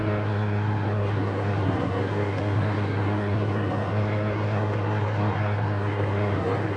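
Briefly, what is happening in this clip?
Diesel engine of a KMC 520 BTV high-reach demolition excavator running steadily, a loud low drone whose pitch does not change.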